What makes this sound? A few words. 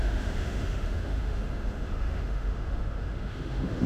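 wind noise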